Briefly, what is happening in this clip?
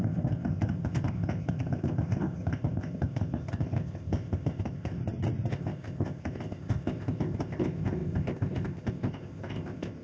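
Jawa motorcycle's two-stroke engine idling steadily, with a fast, even exhaust beat.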